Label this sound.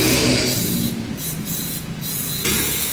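spray can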